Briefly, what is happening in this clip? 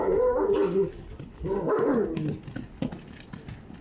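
A dog barking in two loud bursts.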